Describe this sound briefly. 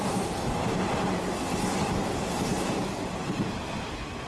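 Hanshin 8000-series electric train passing through the station at speed without stopping.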